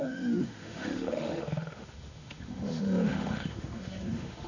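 Young lions growling in repeated bursts as they wrestle and bite at one another.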